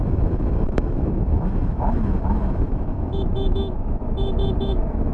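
Steady wind and engine rumble from riding a motorcycle through road traffic. From about three and a half seconds in, a vehicle horn beeps in quick groups of three short toots.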